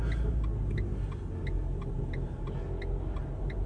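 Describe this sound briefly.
Car engine and road noise heard from inside the cabin while driving, a steady low rumble.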